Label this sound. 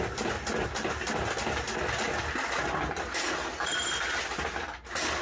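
pachinko machine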